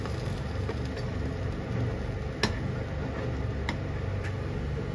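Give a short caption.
Chicken pieces boiling hard in a pan of water on a gas stove.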